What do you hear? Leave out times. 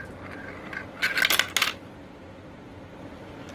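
A marble running through a translucent plastic marble run. It clacks sharply as it drops through the tubes and pieces.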